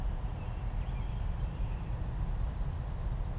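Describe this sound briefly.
Outdoor garden ambience: a steady low rumble.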